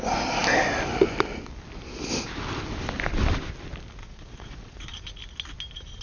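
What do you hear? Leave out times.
Small metal cook-kit parts being handled: intermittent rustling with light metallic clicks and clinks.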